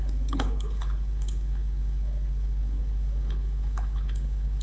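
Scattered clicks of a computer mouse and keyboard, in a cluster about half a second to one and a half seconds in and another around four seconds in, over a steady low hum.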